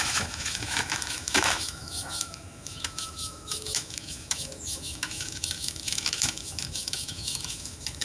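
Coarse rock salt being scattered by hand onto a large slab of raw beef ribs: faint scattered crackles and rustling, with two sharper clicks about midway and two-thirds of the way through.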